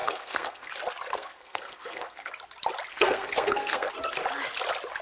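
Water splashing and sloshing as swimmers move through a pool, in irregular splashes that grow louder about three seconds in.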